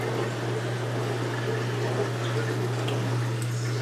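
Steady low hum with a light hiss, and a few faint clicks.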